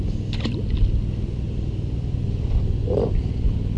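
Steady low rumble outdoors, with a few faint clicks about half a second in and a short rustle about three seconds in.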